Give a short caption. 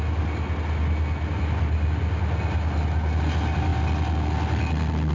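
CSX SD60I diesel locomotive, with its 16-cylinder EMD 710 engine, rumbling steadily as it leads a freight train past.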